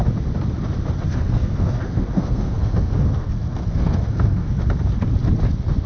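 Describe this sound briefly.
Wind buffeting the microphone of a camera riding on a windsurf board sailing in 13–25 knots, with water rushing under the hull and many short slaps and splashes as the board crosses the chop.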